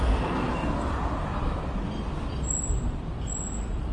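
Street traffic noise, with a motor vehicle passing close by and then fading in the first couple of seconds.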